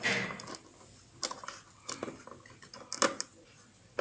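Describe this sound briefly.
Scattered clicks, taps and rustles of hands handling a homemade plastic gearbox and fitting a wire's plug into it.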